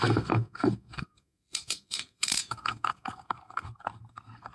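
Hands handling wires and a small plastic junction box: rustling and scraping, then a quick run of four sharp plastic clicks about two seconds in, followed by quieter fiddling with wire ends.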